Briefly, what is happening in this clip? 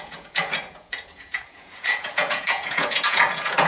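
Steel bracket hardware clicking and rattling as a nut is run onto a bolt to fasten a square plate to a steering-rack cross member.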